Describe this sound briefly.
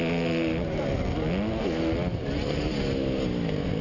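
Motocross bike engine heard close up from a camera mounted on the bike, revving up and dropping back again and again as the rider accelerates, shifts and backs off through the track.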